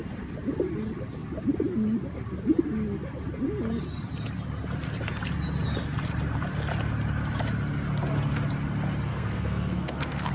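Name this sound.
pigeon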